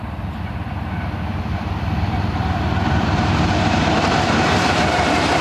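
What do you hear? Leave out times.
BNSF double-stack intermodal train approaching and passing.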